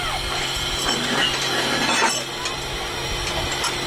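Steady hiss and hum inside the cab of a Shay geared steam locomotive under steam, with scattered light metallic clinks.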